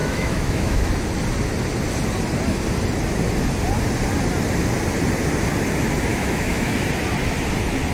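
Surf breaking and washing up the beach in a steady rush, with wind rumbling on the microphone and faint voices of people on the beach.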